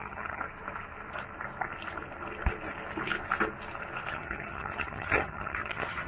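Water simmering faintly in a kadai as Malabar spinach leaves are dropped in and stirred, with a few light clicks of a spoon against the pan.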